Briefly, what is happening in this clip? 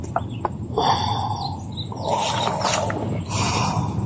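A small bird singing faintly.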